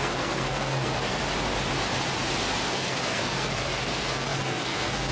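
Steady rush of a fast whitewater river running over rocks.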